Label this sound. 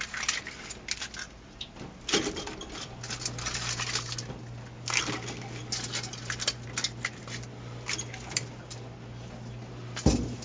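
water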